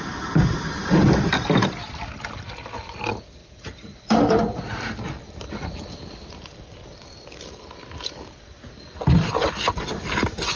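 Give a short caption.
Utensils knocking and clinking against a stainless steel pot.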